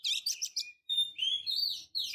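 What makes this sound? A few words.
magpie-robin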